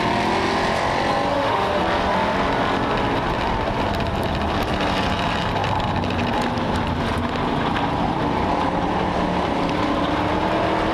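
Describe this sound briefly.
Race car engine running hard on track, heard from inside the car, its pitch rising and falling with the throttle over a constant loud rush of wind and road noise.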